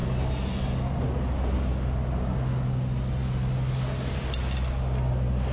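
Steady low machine hum with a faint noisy wash above it.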